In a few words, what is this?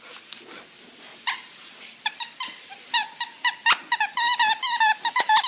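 squeaky toy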